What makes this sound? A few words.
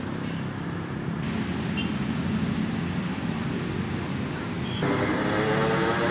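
traffic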